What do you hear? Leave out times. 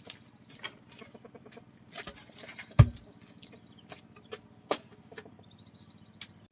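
Scattered knocks and taps of manual work.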